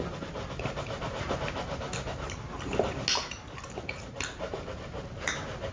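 Orange coloured pencil scratching steadily across colouring-book paper close to the microphone, with short licking sounds of a tongue on a honey-coated glass plate.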